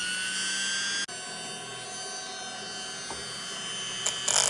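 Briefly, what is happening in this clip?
Rotary tool grinding inside a runner of an aluminum GT40 lower intake with a long-shank bit: a loud high whine and grinding hiss, its speed wavering slightly.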